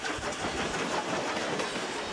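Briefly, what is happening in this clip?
Steam locomotive hauling a line of freight trucks. It opens with fast, regular chuffing.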